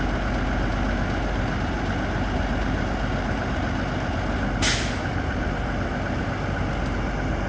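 Heavy trucks' diesel engines running steadily at idle. About five seconds in comes one short, sharp hiss of released air.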